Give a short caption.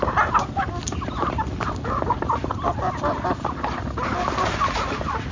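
A flock of hens clucking and calling continuously while they feed. Scattered sharp taps come through.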